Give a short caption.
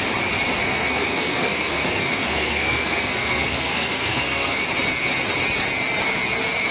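Machinery running steadily.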